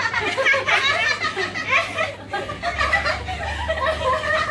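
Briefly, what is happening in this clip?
Several women laughing and chatting at once, their voices overlapping.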